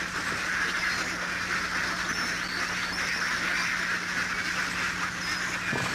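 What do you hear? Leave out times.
A large flock of penned ducks quacking all together in a dense, continuous chatter that grows gradually louder.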